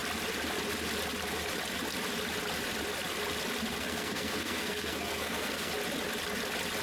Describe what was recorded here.
Nach einem starken Regen läuft das Wasser vom Parkplatz am Bahnhof Porz in einen Gully. / After a heavy rain the water runs from the parking lot at the train station Porz in a gully.